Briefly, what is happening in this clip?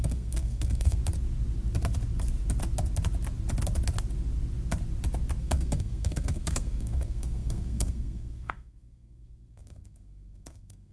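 Typing on a computer keyboard: a fast, irregular run of key clicks as shell commands are entered, over a low rumble.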